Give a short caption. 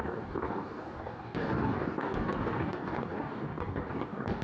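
Aerial fireworks shells bursting in rapid succession.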